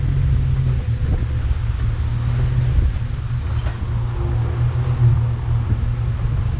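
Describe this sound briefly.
Chevrolet Colorado ZR2 pickup's engine running with a steady low drone while driving slowly along a dirt trail, with road noise and a couple of faint knocks from bumps.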